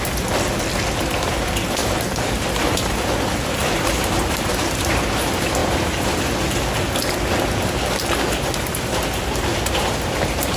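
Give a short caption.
Steady rain, with many scattered sharp drop clicks.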